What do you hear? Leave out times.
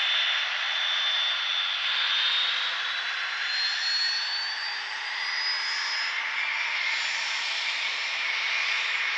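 The twin Williams FJ44 turbofan engines of a Cessna Citation CJ2 business jet run as it rolls out after landing, a steady jet hiss.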